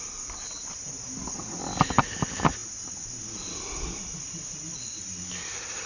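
Insects trilling in a steady, high, continuous chorus. Four sharp clicks in quick succession about two seconds in.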